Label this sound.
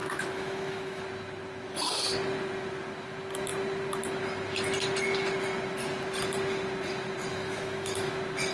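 computer mouse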